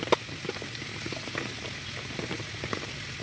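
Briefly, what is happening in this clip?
Meat cooking in liquid in a frying pan on a portable gas stove, bubbling and sizzling steadily.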